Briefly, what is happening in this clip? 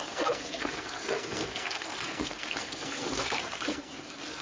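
Water from a hose running into a plastic basin of large green leaves, splashing and trickling steadily while hands rub the wet leaves.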